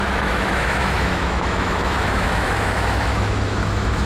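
Diesel freight locomotive approaching at a distance: a steady low engine drone over a haze of wind and ambient noise.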